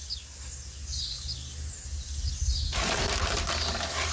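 Plastic bag of shredded cheese crinkling and rustling as it is shaken out over a pizza, a burst about three seconds in that lasts over a second; before it only faint quiet background.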